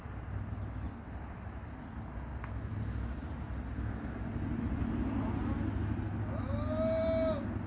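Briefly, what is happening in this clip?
Steady, high-pitched insect chirring, like crickets, under a low outdoor rumble.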